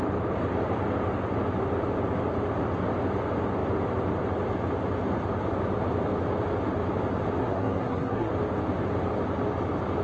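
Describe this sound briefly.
AMAN thresher running steadily while pearl millet (bajra) heads are fed into it: a constant, unchanging machine noise with a steady hum.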